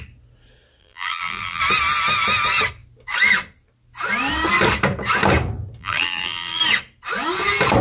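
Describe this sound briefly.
A hobby servo whines through an aluminium spur-gear train in repeated short bursts, rising and falling in pitch each time, as it swings a claw to clamp and lift a steel 1-2-3 block.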